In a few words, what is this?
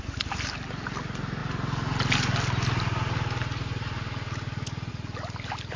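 splashing water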